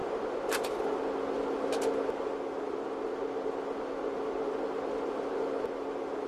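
A steady mechanical whir with a low, even hum running under it, broken by two sharp clicks about a half and one and a half seconds in.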